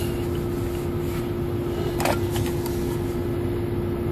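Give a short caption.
Steady low rumble inside a semi-truck cab with a constant hum, and a few faint clicks.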